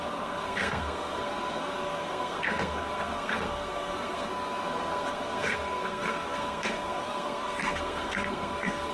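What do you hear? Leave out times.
Pencil scratching and tapping as it traces around a small wooden bow-tie key held on an old wooden board: a scattering of short, irregular scratches and clicks over a steady hum.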